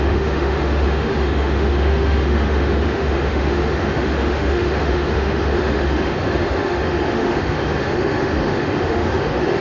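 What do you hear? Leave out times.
Shotcrete spraying rig running while it sprays concrete onto rock: a loud, steady rushing noise from the spray nozzle over the machine's running drone.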